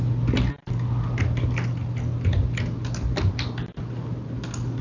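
Computer keyboard keys tapped irregularly, a dozen or so separate keystrokes, over a steady low electrical hum.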